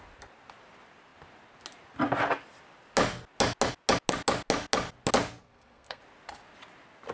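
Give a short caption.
Hammer striking a metal punch held on a sheet of gasket material over a vise.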